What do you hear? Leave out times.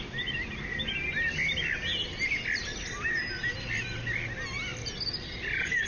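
Garden birdsong: a dense chorus of small birds chirping and singing.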